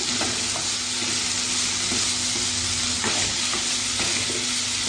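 Cauliflower, onion and tomato sizzling in a little oil in a kadai while a wooden spatula stirs and scrapes through them.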